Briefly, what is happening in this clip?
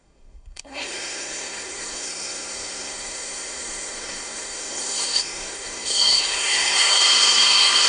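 Handheld rotary tool with a small cut-off disc running at high speed, cutting into a white plastic crimp-connector housing.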